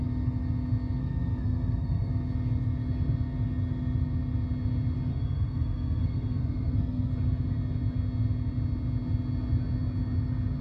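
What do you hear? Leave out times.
Mil Mi-17 helicopter in cruising flight, heard from inside the passenger cabin: the twin turboshaft engines, rotor and gearbox make a loud, unchanging drone. It has a deep rumble, a strong steady hum and several thin steady whines above it.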